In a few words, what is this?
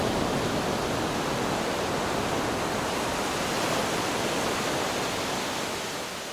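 ocean surf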